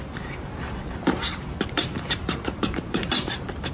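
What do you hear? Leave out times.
Mouth beatboxing.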